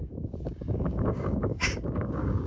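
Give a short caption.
Wind buffeting the microphone in a heavy, uneven rumble.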